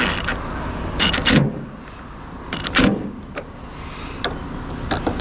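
Clearance light being screwed onto a school bus's steel roof cap: a short hiss at the start, then two sharp knocks and several small clicks of hardware being handled against the metal.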